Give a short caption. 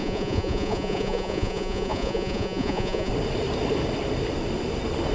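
Waterfall: steady rushing of falling water, an even noise with no breaks.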